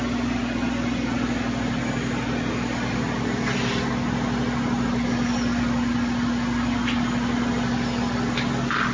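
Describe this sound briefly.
Steady low mechanical hum at one unchanging pitch, with a few faint clicks and taps.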